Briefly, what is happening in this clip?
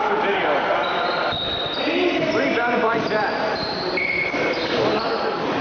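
Basketball being dribbled and bounced on an indoor court during play, with short high sneaker squeaks and players' voices calling in the background.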